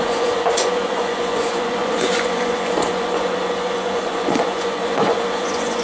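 Light taps and clicks of a plastic scoop and spatula as dough is scraped off into a bowl, about five of them, the loudest about five seconds in, over a steady electrical hum.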